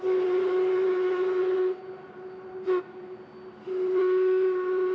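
Steam whistle of Baldwin 0-6-0 steam locomotive #26 blowing three loud blasts: long, short, long.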